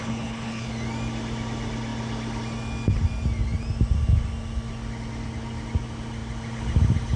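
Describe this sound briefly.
FDM 3D printer running: a steady hum from its fans and stepper motors.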